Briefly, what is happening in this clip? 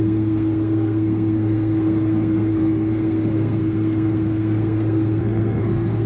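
Steady engine noise heard inside the cabin of a Boeing 767-300ER, seated just ahead of its GE CF6 turbofan: a constant hum with a steady whine.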